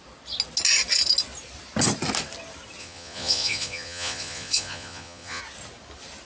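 Thin metal rod clinking and scraping against the inside of a glass bottle in scattered sharp clicks and light rattles, with a louder knock about one and a half seconds in.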